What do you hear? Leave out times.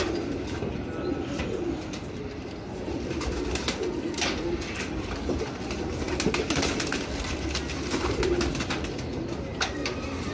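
Domestic pigeons cooing softly, a low wavering murmur that runs on with scattered light clicks and rustles over it.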